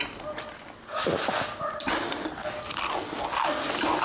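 Close-miked chewing and wet mouth sounds of a man eating with his mouth full, with a short falling 'mm'-like hum about a second in and a sharp wet smack near the end.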